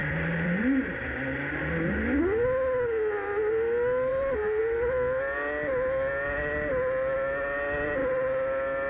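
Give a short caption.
Engine of the 2019 Alfa Romeo Racing Formula 1 car, a 1.6-litre turbocharged hybrid V6, heard onboard. Its note falls steadily as the car slows and runs at low revs.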